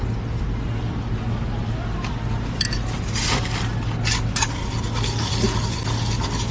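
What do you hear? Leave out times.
A scoop scraping and crunching through crushed ice in a cooler.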